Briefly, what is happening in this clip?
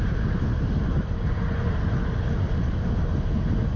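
Wind noise on a GoPro Hero 9's microphone while cycling: a steady low rush.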